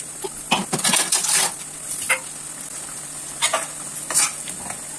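Tomato chutney cooking in oil in an aluminium kadai, giving a steady faint sizzle, with a scattering of short sharp metallic clinks, several close together about a second in and single ones later.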